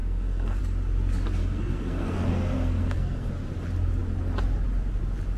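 Footsteps walking on a paved street, roughly one step a second, over a steady low rumble that swells a little around the middle.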